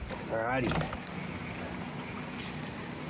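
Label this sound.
power tool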